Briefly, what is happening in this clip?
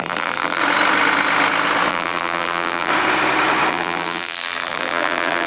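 Wittke Express manual side-load garbage truck's diesel engine running with a steady heavy drone.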